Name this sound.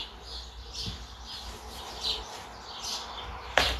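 bird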